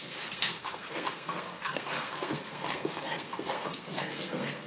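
Boston terriers eating treats from a ceramic bowl and a plastic dish: faint, irregular licking and small clicks of bowls and claws on a laminate floor, with a couple of sharper clicks right at the start.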